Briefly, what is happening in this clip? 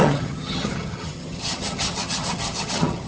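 A rag rubbing and scrubbing grime off the metal canister of a brake booster.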